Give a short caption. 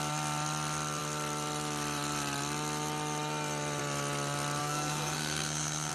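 Two-stroke engine of a gasoline hedge trimmer running at full throttle while its blade cuts through a hedge.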